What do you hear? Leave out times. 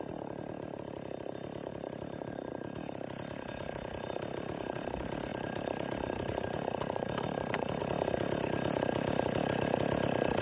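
Stihl 046 two-stroke chainsaw with a long 32-inch bar and a dull square-ground chisel chain cutting through a large pine.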